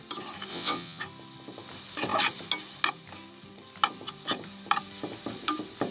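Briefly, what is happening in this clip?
Sliced onions and ground spices frying in oil in a stainless steel pan, sizzling, while a spatula stirs them, scraping and clicking against the pan bottom in quick irregular strokes.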